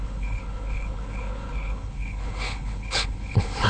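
Cricket chirping steadily, about two short high chirps a second. A few sharp knocks come in the last second and a half.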